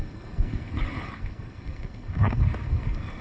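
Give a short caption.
Irregular low thumps and rumble of wind and handling on a body-worn camera microphone.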